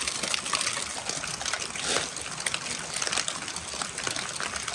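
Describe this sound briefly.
Steady rain falling, a dense patter of drops.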